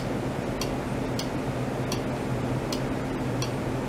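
Pulsed ultrasonic transducer rig on a bench. A steady low electrical hum runs throughout, with a short, sharp light click repeating about every two-thirds of a second, like a clock ticking.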